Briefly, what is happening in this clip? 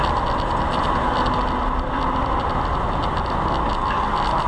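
Car accelerating hard at highway speed, heard from inside the cabin: a steady, loud roar of engine, tyres and wind noise.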